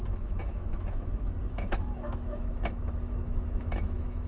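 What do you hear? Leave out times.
Inside a Volvo semi-truck cab at low speed: the diesel engine's steady low rumble and hum, with scattered sharp clicks and creaks from the cab.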